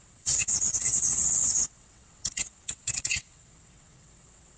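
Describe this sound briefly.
Handling noise from a die-cast toy car being turned over in the hand: scattered small clicks.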